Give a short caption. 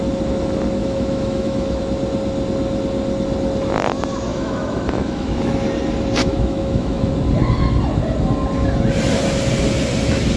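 Nankai 7100 series electric train standing at the platform, giving a steady whine over a low rumble.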